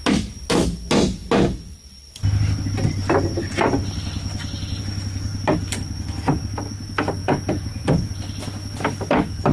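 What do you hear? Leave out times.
Hammer nailing wooden planks.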